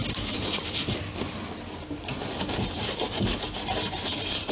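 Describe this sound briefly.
Toothbrush bristles scrubbing a soldered circuit board wet with alcohol to clean off leftover flux.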